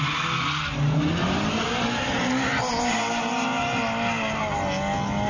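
Two street cars launching side by side in a drag race, engines revving hard with tyre squeal off the line. The engine note rises, drops at gear changes about a second and about two and a half seconds in, then holds a steady higher pitch as the cars pull away down the strip.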